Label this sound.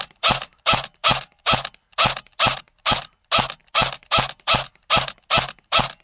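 BB rifle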